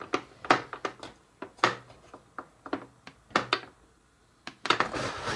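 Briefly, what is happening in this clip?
Irregular plastic clicks, knocks and scraping from a Play-Doh Burger Builder toy as its hinged red press arm is pushed down on a purple shaper over green dough and the pieces are handled.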